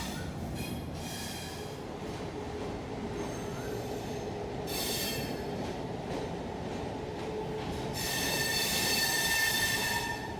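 Passenger train's steel wheels squealing against the rails over a steady rolling rumble. High-pitched squeals come and go: one at the start, one about five seconds in, and the loudest and longest from about eight and a half to ten and a half seconds in.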